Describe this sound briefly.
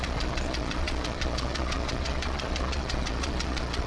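Engine of a small asphalt (tar) mixing machine running steadily under load, with a fast, even knock.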